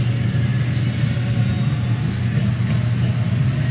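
A steady low hum, even in level throughout.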